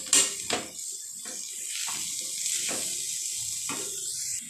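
Slotted steel spatula stirring a dry vegetable and potato stuffing in a steel kadai. A sharp metal clank comes about a third of a second in, followed by repeated scraping strokes against the pan.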